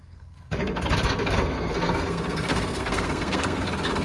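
Sonalika tractor's diesel engine running loudly, heard close up from the driver's seat, with a dense clattering rumble that comes in suddenly about a second in and then holds steady.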